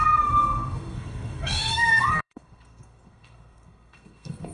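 Orange kitten giving two long, wailing meows, the second rising in pitch at its end, siren-like, as if imitating an ambulance.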